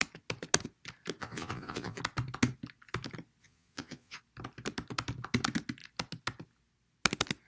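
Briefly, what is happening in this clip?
Fast typing on a computer keyboard.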